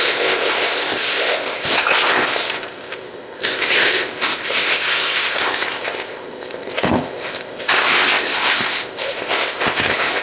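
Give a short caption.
Crisp crunching and paper crinkling from a crispy bagel and its wrapping being handled and eaten, in uneven bursts with a few short pauses.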